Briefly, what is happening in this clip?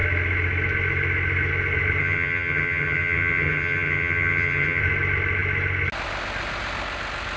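New Holland T6050 tractor's diesel engine running steadily under work, heard inside the cab as a deep hum with a steady high whine.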